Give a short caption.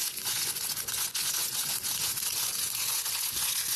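Dense crinkling and rustling of plastic as a puppy chews and tugs a toy on a crinkly sheet.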